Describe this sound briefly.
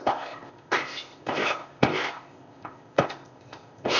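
Spatula scraping roasted cauliflower off a metal sheet pan into a stainless steel stockpot.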